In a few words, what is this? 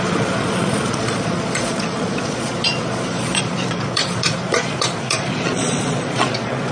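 handsaw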